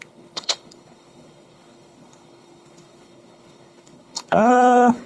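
Computer mouse clicking a few times. About four and a half seconds in comes a short, steady hummed tone lasting about half a second.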